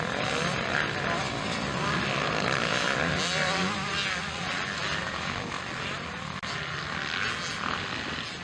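Several motocross bike engines racing, buzzing and revving with the pitch rising and falling as the riders throttle on and off.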